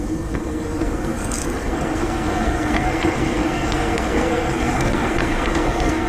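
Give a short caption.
Garden-railway model train running along its track.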